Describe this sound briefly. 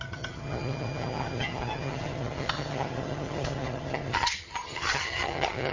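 A hand caulking gun clicking and clanking as its trigger is squeezed and its plunger rod worked, laying beads of caulk along crown molding joints. A steady low hum runs underneath.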